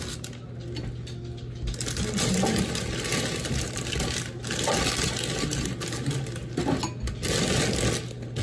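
Clear plastic bag of tortilla chips crinkling as a hand reaches in and pulls chips out, in several spells of rustling and crackling.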